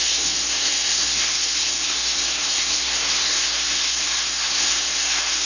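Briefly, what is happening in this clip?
A red onion-and-berbere paste frying in a nonstick pan with a steady sizzle.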